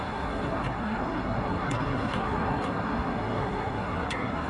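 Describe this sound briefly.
Steady background traffic noise, with a few light clicks of a metal knife and fork against a plate as chicken is cut.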